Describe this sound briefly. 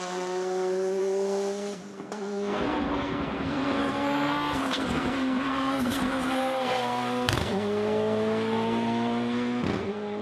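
Renault Clio hill-climb race car's engine at full throttle, climbing in pitch through each gear and dropping at quick upshifts, with sharp cracks at several of the shifts.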